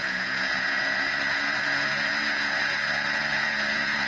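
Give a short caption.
Small plane's engine running steadily on the ground, growing gradually louder as the aircraft taxis nearer, with a thin high whine over a steady hum.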